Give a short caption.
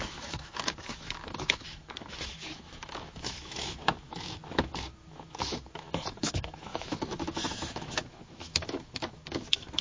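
Hands poking, tapping and knocking on the interior trim of a 2004 Cadillac XLR's cabin to check it for rattles and creaks.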